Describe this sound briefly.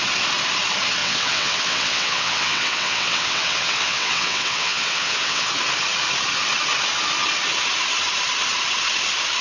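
Electric horizontal band sawmill running, its band blade cutting lengthwise through a squared timber: a steady, high-pitched hissing noise with no change in level.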